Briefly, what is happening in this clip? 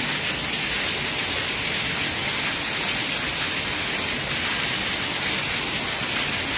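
Heavy rain falling steadily, a dense, even hiss, with water pouring off the roof tiles.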